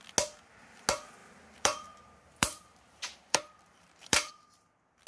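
A 3 lb hammer smashing a micarta knife handle on an anvil: eight hard blows about three-quarters of a second apart, one lighter, several leaving a short metallic ring from the anvil. The handle is breaking apart under the blows.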